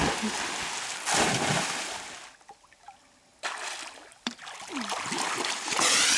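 Two people jumping feet-first into a swimming pool one after the other: a splash at the start and a second about a second in, then water sloshing as they swim. Near the end comes a louder rush of water as one hauls himself out at the pool edge.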